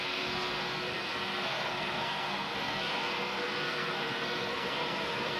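Jet airliner's engines, a steady rush of noise with a few even whining tones held through it.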